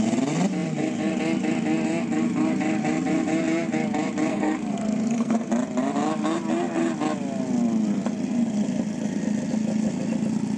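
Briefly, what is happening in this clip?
Snowmobile engines revving at the drag-race start line.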